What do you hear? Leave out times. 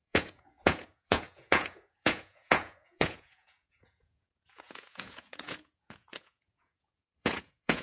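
Scissors snipping through paper.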